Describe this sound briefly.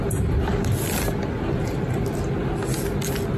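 Raw shrimp being peeled by hand: small clicks and soft tearing of the shells.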